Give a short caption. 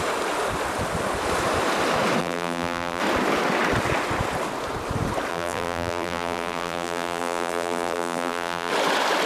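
Small Black Sea waves washing onto a shallow sandy beach.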